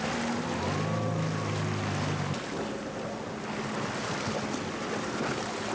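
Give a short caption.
Yamaha WaveRunner personal watercraft running at low cruising speed, a steady low engine note under the splash and rush of water off the hull, with wind buffeting the microphone.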